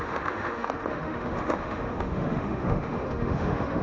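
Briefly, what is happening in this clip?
Wind buffeting the microphone and mountain-bike tyres rolling over a gravel track at speed, with scattered clicks and rattles from stones and the bike.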